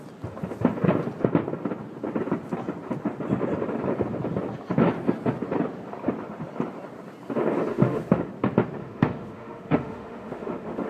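Aerial firework shells bursting over a harbour, a rapid run of bangs with rolling echoes. The bangs come thickest about half a second in, around four and a half seconds in, and again from about seven and a half to nine and a half seconds in.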